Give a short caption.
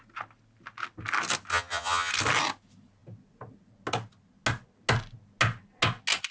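Small magnetic balls clicking and clattering as sheets of them are snapped together and pressed into place: single sharp clicks between bursts of rapid rattling ticks.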